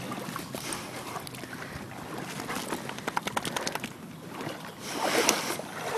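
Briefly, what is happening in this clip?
Shallow pond water sloshing and splashing as people and dogs wade through it and hands stir the water, in uneven small splashes.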